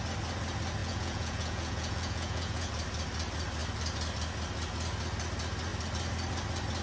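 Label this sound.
engine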